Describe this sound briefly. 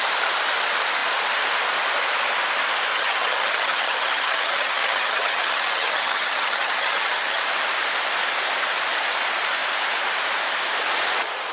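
Rushing water, a steady rush. First a small mountain stream splashes down over boulders.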